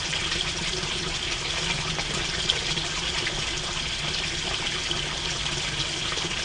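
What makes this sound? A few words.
stream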